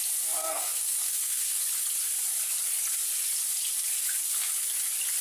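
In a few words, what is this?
water tap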